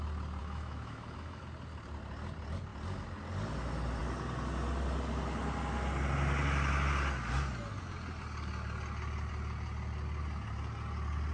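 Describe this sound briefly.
Dodge Ram pickup truck's engine running steadily at low speed.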